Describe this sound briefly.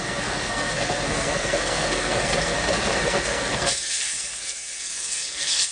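Steady hiss of a sanding block against the rim of a spinning wooden sawmill wheel, driven by a small electric motor through a belt, as a crown is sanded onto the wheel.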